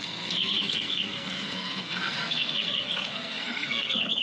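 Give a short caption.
Small birds chirping.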